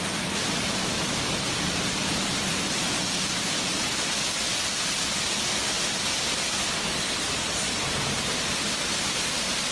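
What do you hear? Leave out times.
Shuifu automatic car wash machine running.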